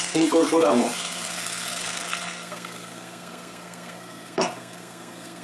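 A flour-and-water mixture hitting hot oil with grated onion and garlic, sizzling as it is stirred with a wooden spoon. The sizzle dies down over the first few seconds to a quiet steady hiss. A single sharp knock comes about four and a half seconds in.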